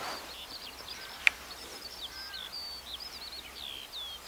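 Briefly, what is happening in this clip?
Wild birds singing and calling over open farmland: many high chirps and warbling trills throughout.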